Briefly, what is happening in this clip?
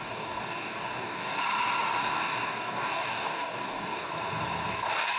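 Ice hockey rink during play.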